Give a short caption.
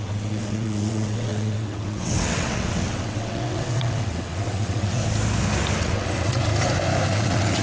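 Engine of a Polaris RZR side-by-side running as it climbs a hill trail.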